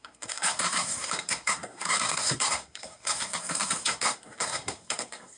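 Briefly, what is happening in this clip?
Drawknife shaving a riven spruce stool leg.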